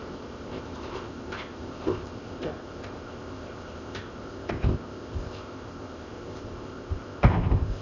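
Chicken livers simmering in soy sauce and vinegar under a glass pan lid: a steady low hiss with scattered small pops and ticks. Near the end there is a single loud knock.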